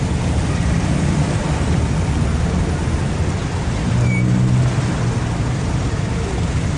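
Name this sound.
traffic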